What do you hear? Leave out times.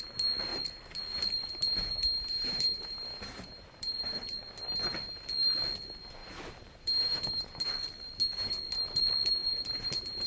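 A small metal bear bell jingling continuously in rhythm with walking, a steady ringing tone over rapid clinks of its clapper.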